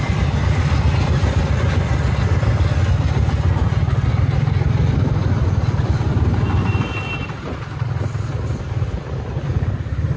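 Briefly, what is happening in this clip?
A vehicle engine runs steadily close by, a low continuous throb with road noise.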